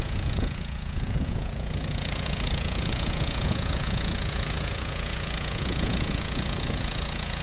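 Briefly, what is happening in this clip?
Two-stage snowblower's engine running steadily while it clears snow.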